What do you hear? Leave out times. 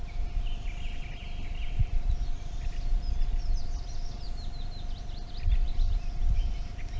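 Songbirds singing: many short overlapping phrases and trills, with a steady faint hum beneath them.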